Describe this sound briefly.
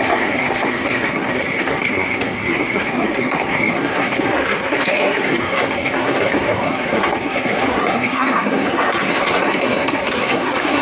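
H0e-scale model C50 narrow-gauge diesel locomotive and its coaches running along the track: the small electric motor and gears whir steadily, with light clicking of wheels over rail joints and points.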